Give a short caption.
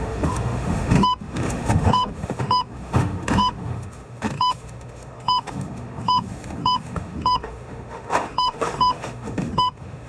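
Supermarket checkout barcode scanner beeping about twenty times at an uneven pace as items are scanned, over the clatter of goods being handled.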